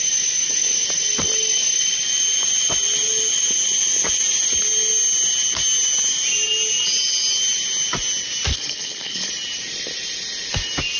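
Hand tool striking the ground or undergrowth about once every second and a half as forest ground is cleared, over a steady high-pitched drone of forest insects. During the first half a short low call repeats at about the same spacing.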